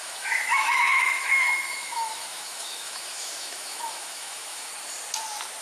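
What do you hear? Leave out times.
Two drawn-out animal calls.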